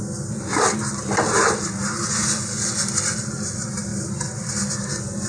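Copier paper being handled on a cutting mat: three short rustles in the first two seconds, then faint rubbing and rustling.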